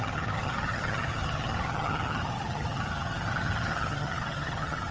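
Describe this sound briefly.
Distant Cessna 150 light airplane, its four-cylinder engine and propeller droning and slowly fading as it climbs away after takeoff.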